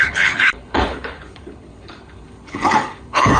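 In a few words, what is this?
laughter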